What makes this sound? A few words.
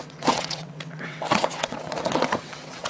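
card packs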